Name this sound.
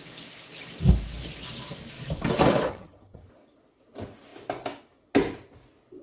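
water tap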